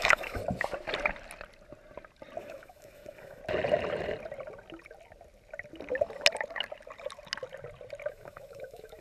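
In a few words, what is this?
bubbles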